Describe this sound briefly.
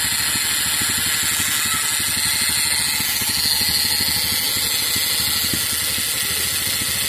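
Homemade ignition-coil electric fish stunner running off a battery: a loud, harsh, steady buzz.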